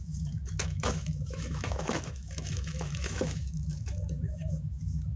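Clear plastic packaging crinkling and tearing as it is peeled off a paperback book: a run of irregular sharp crackles, the loudest about one and a half seconds in.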